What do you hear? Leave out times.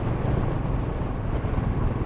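Royal Enfield Classic single-cylinder motorcycle engine running steadily at cruising speed, with wind rushing over the microphone.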